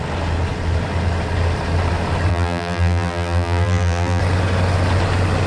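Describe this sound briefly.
Case IH 1455 XL tractor's diesel engine running steadily.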